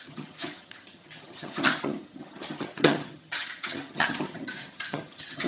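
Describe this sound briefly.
Cats jumping, landing and scampering on a hardwood floor.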